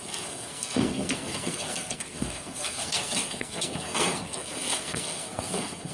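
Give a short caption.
Dry straw rustling and crackling in irregular bursts, with a few sharp clicks, as a doe rabbit digs and pushes through the bedding in her nest box: nest-building before kindling.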